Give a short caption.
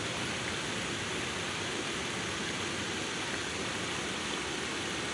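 Steady rushing of water spilling over a small stepped cascade in a stream.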